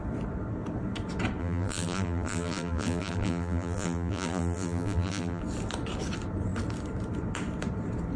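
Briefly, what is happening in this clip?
Masking tape being peeled slowly off paper, crackling as the adhesive lets go.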